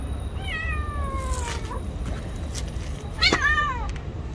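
Two cats in a territorial standoff: one long yowl that slides down in pitch, then about three and a half seconds in a sudden sharp sound and a short, louder falling cry.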